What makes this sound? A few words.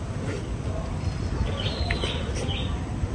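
bird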